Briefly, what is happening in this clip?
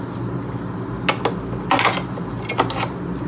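Small hard plastic toy pieces clicking and tapping as a toy refrigerator set and its toy food are handled.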